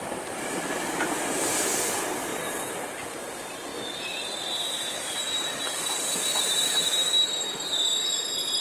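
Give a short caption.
GO Transit bilevel passenger coaches rolling past and slowing to a stop.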